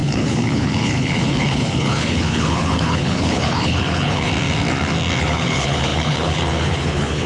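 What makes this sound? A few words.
dirt bike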